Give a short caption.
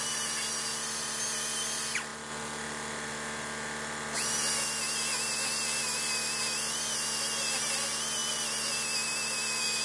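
Small high-speed grinder whining as it grinds down a weld on sheet-metal bodywork, its pitch wavering as it bears on the metal.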